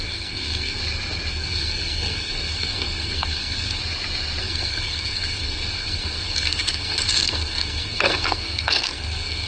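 A steady low hum and faint high whine of background noise. About six seconds in comes a short spell of scratchy rustling, then two sharp clicks less than a second apart.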